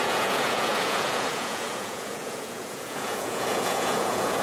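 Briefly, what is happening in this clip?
Ocean surf breaking and washing up a sandy beach.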